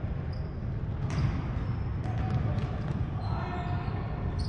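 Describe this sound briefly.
Basketball bouncing on a hardwood gym floor during play.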